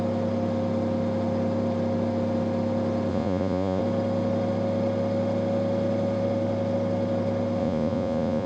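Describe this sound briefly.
Honda CB650R's inline-four engine on its stock exhaust, running at steady, almost unchanging revs with a constant hum and only a slight drift in pitch.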